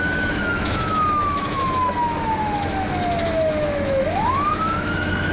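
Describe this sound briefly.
Fire engine siren on wail, heard from inside the cab.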